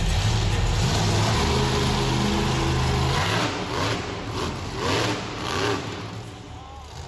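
Monster truck engine running loud and low, revving for about three and a half seconds, then dropping back with a few short surges as the truck wheelies over a row of crushed cars.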